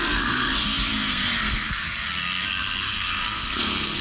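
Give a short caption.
KTM 250 SX-F four-stroke single-cylinder motocross engine, heard from on board as the bike is ridden hard. The engine repeatedly revs up and drops as the rider shifts gears and gets on and off the throttle.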